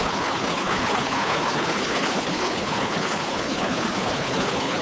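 Steady rushing of a small creek's flowing water, an even hiss that does not change.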